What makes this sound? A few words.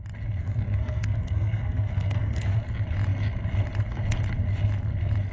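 car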